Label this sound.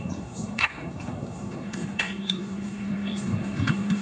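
power driver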